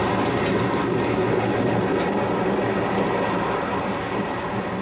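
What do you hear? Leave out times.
Freight train's cars rolling slowly past on the rails, with a low rumble and clatter that fades as the train slows almost to a stop.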